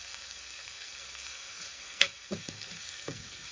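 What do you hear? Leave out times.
Corned beef and chopped herbs sizzling in hot vegetable oil in a pot, with a utensil knocking and scraping against the pot in irregular sharp taps as it is stirred in.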